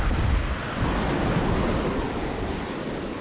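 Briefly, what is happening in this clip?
Wind buffeting the microphone in uneven gusts over the wash of sea waves at the shore.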